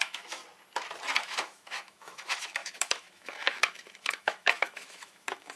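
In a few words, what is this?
plastic packaging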